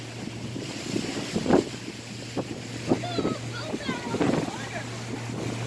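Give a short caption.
Small passenger boat's engine running with a steady hum while wind buffets the microphone in frequent gusts and water rushes past the hull.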